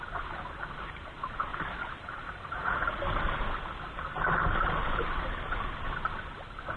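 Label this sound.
kayak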